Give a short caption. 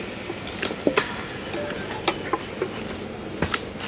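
Raw goat meat pieces being handled and scooped by hand in a steel bowl, with scattered wet squishes and small clicks.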